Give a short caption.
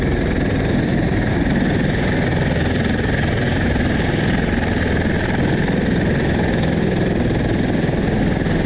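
Loud, steady rotor and turboshaft engine noise of MH-53E Sea Dragon heavy helicopters running on a flight deck.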